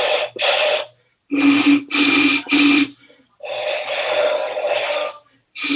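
Hollow, breathy hoots from blowing across the mouths of two plastic bottles, one half-filled with water and one empty. The half-filled bottle gives the higher note and the empty one the lower: two short high hoots, then three short low ones, then a long high hoot, with a low hoot starting near the end. The smaller air space in the half-filled bottle is what raises its pitch.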